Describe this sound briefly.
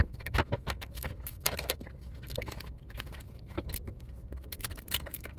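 Support material being peeled and snapped off a 3D-printed plastic part by hand.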